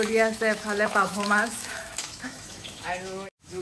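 A woman talking, over a low sizzle of fish frying in oil. The talk pauses about halfway and picks up again near the end.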